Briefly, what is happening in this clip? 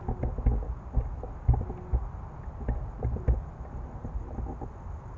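Night ambience with a faint, steady high-pitched insect trill.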